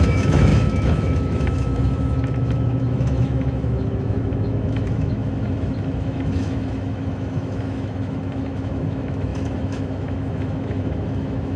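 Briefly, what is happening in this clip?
Steady drive noise inside a city bus in motion: a constant hum and low rumble from the bus's drivetrain and road.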